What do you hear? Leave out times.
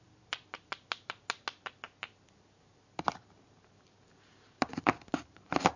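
Small painted wooden toy pieces clicking and tapping against each other as they are handled.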